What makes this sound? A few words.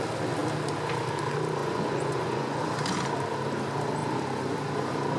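car engine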